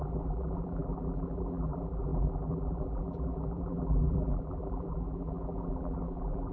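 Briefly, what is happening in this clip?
Steady road and engine noise of a car cruising on a freeway, heard from inside the cabin.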